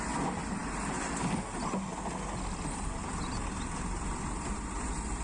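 Dump truck engine running while its raised bed tips out a load of sand. It is loud and steady, with an even rushing noise over the low engine sound.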